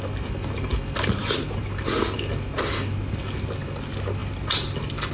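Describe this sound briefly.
Close-miked eating of braised pork belly.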